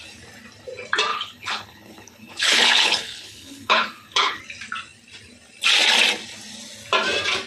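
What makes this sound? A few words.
pouring water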